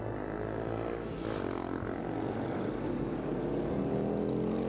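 A motor vehicle's engine accelerating close by in street traffic, its pitch rising and its loudness building toward the end.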